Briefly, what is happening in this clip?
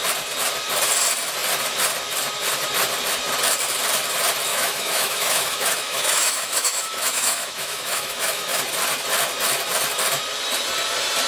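Electric hand mixer running steadily, its beaters churning over-thickened cream in a glass bowl as it breaks into butter, with a fast continuous clatter.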